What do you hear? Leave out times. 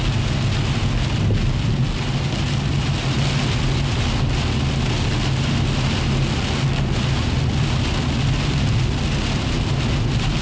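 Heavy rain falling on a car's roof and windshield, heard from inside the cabin, over a steady low rumble of the engine and tyres on the wet road.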